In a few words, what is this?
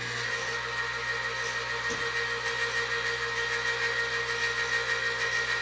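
electric hoist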